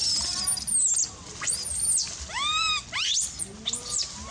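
Baby macaque giving about five shrill, high-pitched distress cries in quick succession, each rising and falling in pitch: a frightened infant screaming.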